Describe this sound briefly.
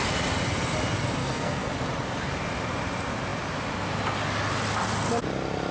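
Road traffic passing close by: a car drives past with engine and tyre noise.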